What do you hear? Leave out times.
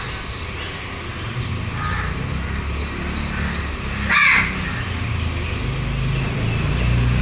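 Crow cawing.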